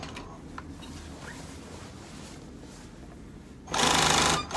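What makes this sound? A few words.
sewing machine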